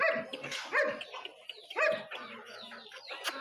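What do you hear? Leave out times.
Puppies yapping in short, high-pitched barks, repeated in runs of several with brief pauses between runs.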